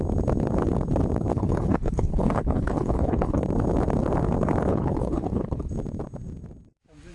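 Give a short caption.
Wind buffeting the camera's microphone, loud and gusty, with most of its noise low down.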